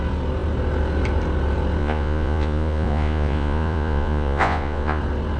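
A steady low machine hum with a few faint steady tones above it, and a handful of short light clicks, one about one and a half seconds in and two close together near the end.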